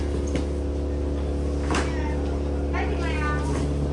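A cat meowing once, a high-pitched call that bends downward in pitch near the end, over a steady low mechanical hum. There is a single sharp click about two seconds in.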